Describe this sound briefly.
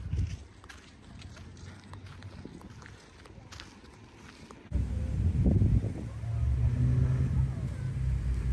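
Light crunching steps on gravel.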